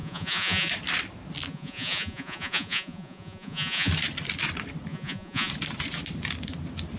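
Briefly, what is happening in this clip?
Thin Bible pages being leafed through and handled: faint scattered rustles and light clicks, with a few louder swishes.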